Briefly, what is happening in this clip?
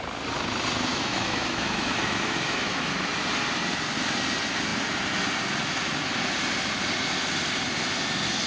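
Police Eurocopter EC135 helicopter approaching and landing: steady loud rotor and turbine noise.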